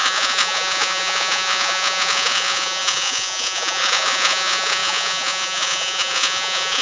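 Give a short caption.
Angle grinder with a cutoff wheel cutting relief cuts into 3/4-inch square steel tubing.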